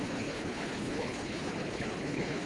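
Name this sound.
outdoor ambience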